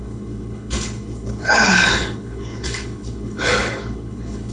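A woman's hard breathing under exertion during dumbbell lunge-and-row reps: sharp exhales about every two seconds. The loudest, about one and a half seconds in, has a little voice in it, like a short grunt.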